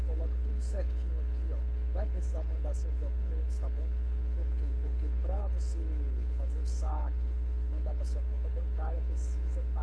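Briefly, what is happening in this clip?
Loud, steady electrical mains hum from a faulty microphone.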